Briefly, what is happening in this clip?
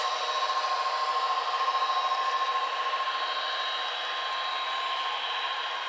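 HO-scale model train running along the track.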